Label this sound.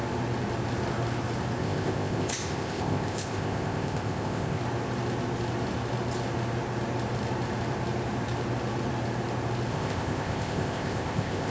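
rifle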